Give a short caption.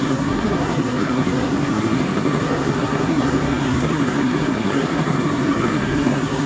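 Scania diesel engine of a 250 kVA generator set in a super-silent canopy, running steadily.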